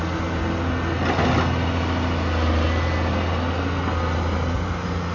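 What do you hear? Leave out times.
1987 Komatsu PC200-3 excavator's diesel engine running steadily under load as the bucket digs and scrapes the ground.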